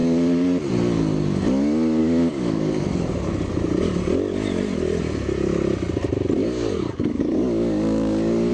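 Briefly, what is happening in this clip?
Honda dirt bike's engine revving up and easing off over and over while being ridden.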